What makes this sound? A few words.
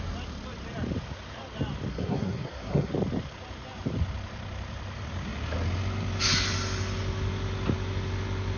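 reversing alarm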